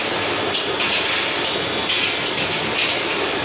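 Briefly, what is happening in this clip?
Steel-ball skew rolling mill running, its spiral rolls forming a red-hot steel bar into balls.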